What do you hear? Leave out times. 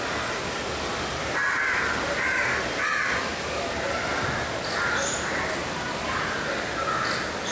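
Crows cawing.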